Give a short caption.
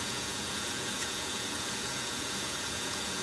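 Steady, even hiss of background room noise, with no distinct event in it.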